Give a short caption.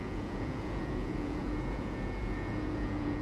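Tugboat diesel engines rumbling steadily at work, with propeller wash churning the water. A steady mid-pitched hum fades in and out over the rumble.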